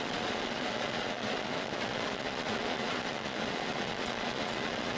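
Steady fan-like machine noise with a faint low hum, unchanging.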